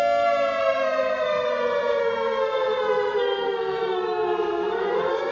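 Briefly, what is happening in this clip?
Motor-driven civil-defense siren wailing a tsunami warning, sounding two notes at once.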